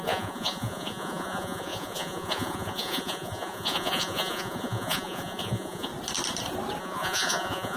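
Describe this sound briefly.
Scattered irregular clicks, taps and light rattles of metal and plastic parts being handled as a flexible shaft attachment is screwed onto a mini rotary grinder. The motor is not running.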